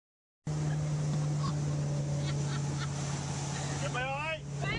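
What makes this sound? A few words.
motorboat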